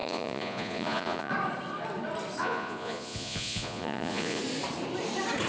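A small dog barking during an agility run, mixed with a handler's called-out cues, echoing in a large indoor hall. A sharp, loud sound comes just before the end.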